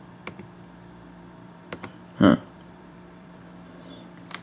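A few sharp clicks from a MacBook Pro's keyboard and trackpad over a steady low hum, with one louder short knock about halfway.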